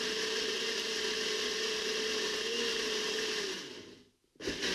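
Small personal mini blender running, its motor and blades blending a thick almond, lemon juice and water mixture with a steady whine. It stops for about half a second about four seconds in, then runs again.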